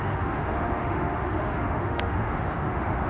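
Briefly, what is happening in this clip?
Airbus A220's Pratt & Whitney PW1500G geared turbofans: a steady jet roar with a deep rumble as the airliner climbs away after takeoff.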